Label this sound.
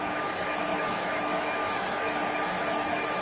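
hair dryer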